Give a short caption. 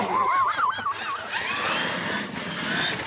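Electric RC monster trucks running on a dirt track, their brushless motors whining up and down in pitch with the throttle over tyre and dirt noise, with a few louder bursts.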